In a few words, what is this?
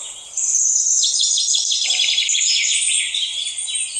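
birds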